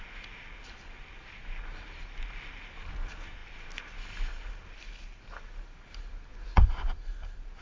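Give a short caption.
Fat bike riding fast down a wet dirt trail: a steady rush of wind on the camera microphone and fat tyres rolling over wet dirt, broken by a few sharp knocks and clatters as the bike hits bumps and landings.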